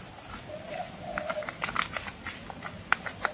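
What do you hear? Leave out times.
Origami paper crinkling and crackling in many small sharp snaps as it is folded and creased by hand. A pigeon coos faintly several times in the background.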